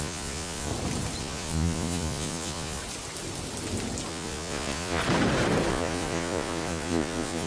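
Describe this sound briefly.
Thunderstorm: thunder rumbling low and continuously over a steady hiss of rain.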